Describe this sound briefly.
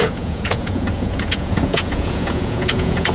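Car interior noise while driving at low speed.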